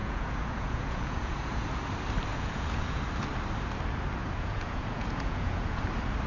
Imp. Allobroges, Cluses, France - Circulation
Ambiance de la circulation au centre de Cluses.
France métropolitaine, France, 26 August, 17:30